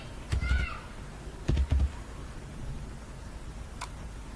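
A few scattered clicks of a computer keyboard and mouse, with dull low knocks on the desk. Short wavering high-pitched chirps sound right at the start and again just under a second in.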